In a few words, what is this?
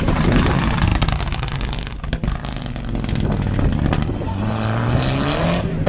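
rally car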